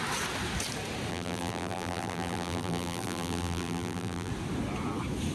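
Ocean surf washing up and drawing back over a wet pebble beach, a steady rushing hiss, with wind buffeting the microphone.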